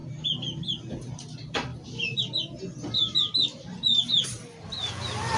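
Birds chirping: short, high, falling chirps in quick groups of two to four, with a few sharp clicks in between. Near the end the chirps stop and a steady hiss takes over.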